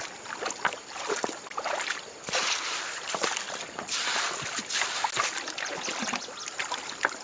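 Shallow stream water splashing and sloshing as hands stir it and stones are shifted, with scattered small knocks and clicks and a few louder splashing stretches.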